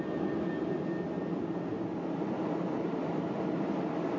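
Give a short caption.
Electric train running through the station: a steady rumble and hiss of wheels on rails.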